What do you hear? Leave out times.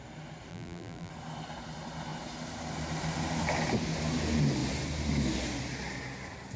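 Passenger diesel multiple unit approaching and running past at speed.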